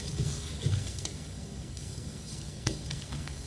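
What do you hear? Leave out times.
Hands squeezing and crushing soft, powdery cupcake-shaped blocks in a stainless steel bowl: continuous soft crunching and crumbling, with a couple of sharper crackles.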